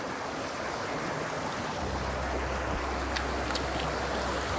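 Small forest stream rushing and splashing over rocks in a steady wash of water. A low rumble joins about two seconds in, with a few faint clicks.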